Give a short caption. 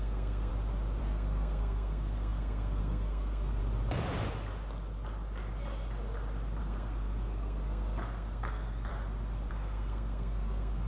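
Table tennis ball clicking off paddles and the table in short runs of sharp taps, over a steady low hum.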